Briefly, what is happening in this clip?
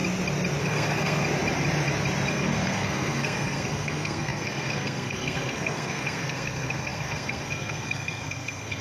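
A high-pitched chirp repeating in quick, even pulses over steady background hiss and a low hum.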